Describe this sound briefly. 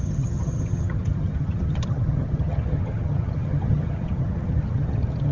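A steady low rumble with a low hum throughout.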